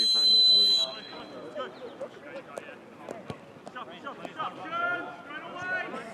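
A referee's whistle blown for kick-off: one loud, steady, shrill blast lasting about a second. Then voices call out across the pitch, with a few sharp thuds of the ball being kicked.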